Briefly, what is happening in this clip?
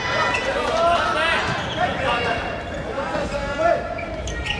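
Volleyball play on an indoor court: the ball struck several times.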